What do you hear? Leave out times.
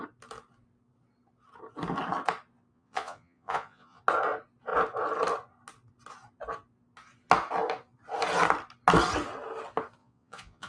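Handling noise: a series of short clatters and scrapes of hard objects being moved about, with a faint steady electrical hum under it.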